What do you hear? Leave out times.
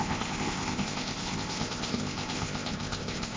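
Quarter-scale model V8 aero engine running steadily and driving its propeller, with a rapid, even firing beat.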